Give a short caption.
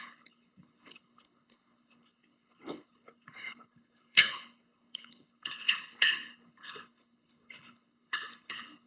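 Eating at a table: a spoon and other utensils clink and scrape against plates and a stainless steel pot at irregular intervals, with chewing, over a faint steady hum.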